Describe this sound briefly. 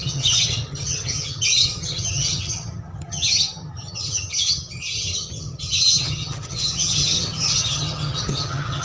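Clothes being scrubbed by hand in a basin of soapy water, a scratchy rubbing that runs with short pauses, over a steady low hum.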